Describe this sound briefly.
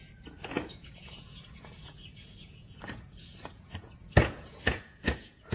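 Knife chopping through raw crabs on a wooden cutting board.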